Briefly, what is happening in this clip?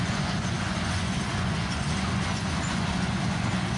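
Slow-moving freight cars loaded with slab steel rolling past: a steady low rumble of steel wheels on the rails.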